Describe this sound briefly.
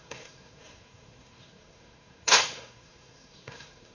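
Ceramic 486-series processor chips set down one at a time on a metal plate over a hot plate.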